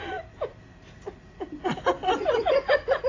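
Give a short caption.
A woman laughing, first a short breathy laugh behind her sleeve.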